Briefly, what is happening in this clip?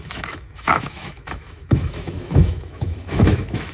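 Handling noise from a handheld phone camera with scattered knocks and rustles.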